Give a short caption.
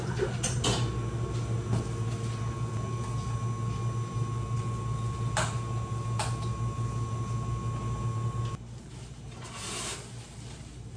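A cafe machine's motor hums steadily, with a couple of sharp clicks.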